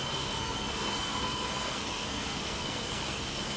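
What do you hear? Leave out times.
Air rushing over an onboard camera on an electric-powered RC glider in flight, with a steady high whine from the electric motor.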